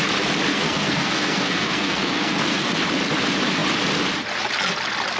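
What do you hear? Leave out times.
Water rushing and trickling along a sailboat's hull, over a steady low hum.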